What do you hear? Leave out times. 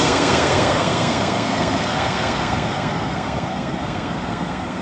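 Airbus A319-111's CFM56 turbofan engines on final approach with the landing gear down, passing low overhead.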